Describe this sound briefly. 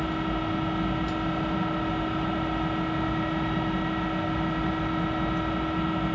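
Monarch 10EE lathe's electric drive humming steadily with the spindle stopped, several fixed tones held without change. A few faint metallic clicks come from the chuck key as the aluminum stock is clamped in the three-jaw chuck.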